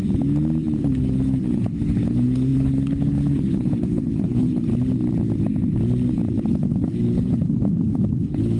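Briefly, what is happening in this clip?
Engine of an off-road vehicle being ridden on a dirt trail, its pitch rising and falling over and over as the throttle is opened and closed, with rattling from the rough ground. It sounds muffled, with little above the low range.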